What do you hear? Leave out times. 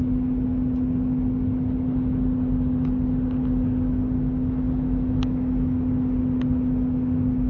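Airliner cabin noise from a window seat over the wing on final approach to landing: steady jet engine drone and airflow rumble with a strong constant low hum.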